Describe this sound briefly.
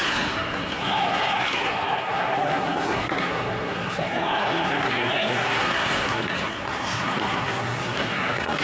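Youth ice hockey on an indoor rink: skate blades scraping the ice and sharp knocks of sticks and puck, with indistinct children's and adults' voices calling out, over a steady low hum.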